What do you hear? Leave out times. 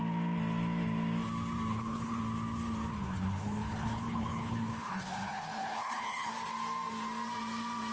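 Tires squealing continuously as a 1980 VW Rabbit pickup with a Mazda Miata engine and rear-drive drivetrain spins donuts under power. The squeal wavers in pitch over the steady note of the high-revving engine, and both dip briefly a few times as the revs fall and pick up again.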